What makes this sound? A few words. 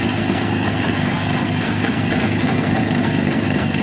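motorcycle engine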